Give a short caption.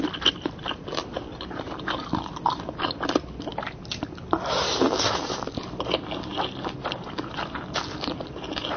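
Close-miked biting, crunching and chewing of spicy green papaya salad.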